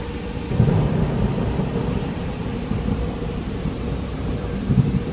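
A low rumble, heard from inside a slowly moving car, swelling about a second in and again around five seconds in.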